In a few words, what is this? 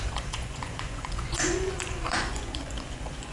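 chewing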